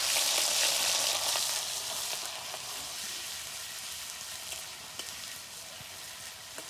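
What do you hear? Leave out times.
Chopped onion and onion paste frying in hot mustard oil in a kadai.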